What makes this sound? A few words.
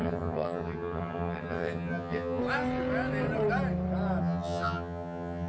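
vehicle engine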